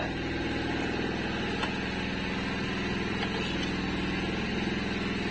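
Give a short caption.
Steady drone of a small engine running at idle aboard a fishing boat.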